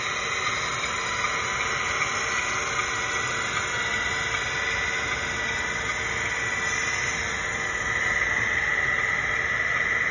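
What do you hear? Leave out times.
1:14 scale RC tractor-trailer's electric motor and gearbox whining steadily as it pulls a heavy lowboy load at crawling speed.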